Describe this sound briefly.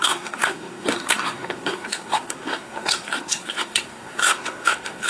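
Close-up crunching and chewing of fresh cucumber.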